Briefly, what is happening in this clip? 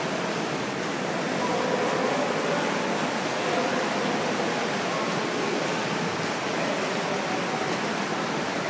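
Steady wash of splashing from swimmers racing in an indoor pool, blurred by the echo of the pool hall, with faint distant voices.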